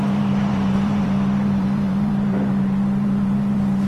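Overhead projector running: a steady low hum on one pitch over an even fan hiss.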